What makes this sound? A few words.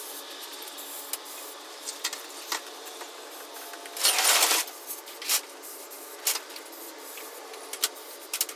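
aerosol spray can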